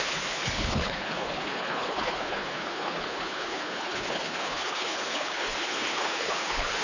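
Shallow stream running over rock shelves, giving a steady rush of water. A single short knock comes about half a second in.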